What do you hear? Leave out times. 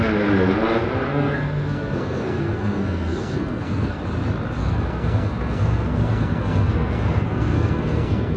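Car engines at a drag strip giving a steady low rumble.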